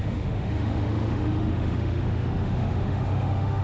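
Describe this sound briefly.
650cc sportbike engine running steadily at cruising speed, heard with heavy wind noise buffeting the microphone.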